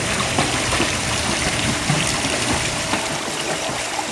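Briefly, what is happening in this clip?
Swimming pool water lapping and splashing lightly as a child paddles in an inflatable swim ring.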